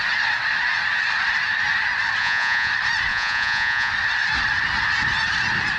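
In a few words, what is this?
snow geese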